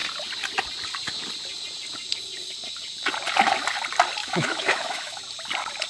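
Water splashing and sloshing in a shallow river as a speared fish is handled and struggles, in irregular bursts, loudest a few seconds in.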